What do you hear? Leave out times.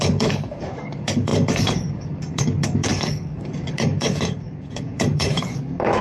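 Small hammer tapping the steel hub plates of a clutch disc into place.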